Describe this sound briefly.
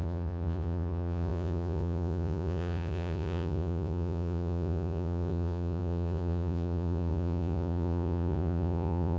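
Race buggy's Suzuki GSX-R600 motorcycle engine running hard at a fairly steady speed, its pitch dipping and picking up again a few times as the throttle is let off and reapplied.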